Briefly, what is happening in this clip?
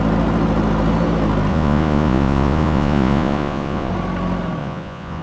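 JCB 3DX backhoe loader's diesel engine running as the machine drives and pushes soil with its front bucket.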